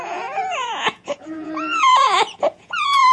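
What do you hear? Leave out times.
A young child whining and fussing.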